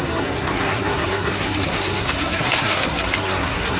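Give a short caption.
Water running and lapping gently along a stony shore, a steady wash of noise.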